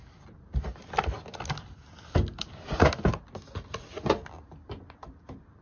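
Clear plastic and cardboard retail box holding a metal paint-can tin, handled and turned over in the hands: a run of irregular clicks, knocks and plastic crackles, loudest in the middle.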